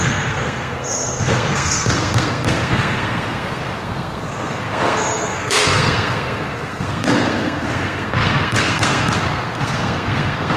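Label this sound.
basketball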